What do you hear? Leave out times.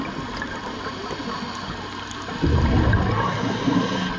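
Scuba diver breathing through a regulator underwater.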